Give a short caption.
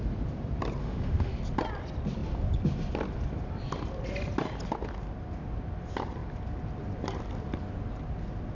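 Tennis rally.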